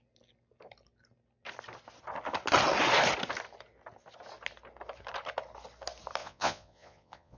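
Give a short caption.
A sheet of printed paper crinkling and tearing in several loud bursts, with quieter rustling and chewing between as the paper is eaten.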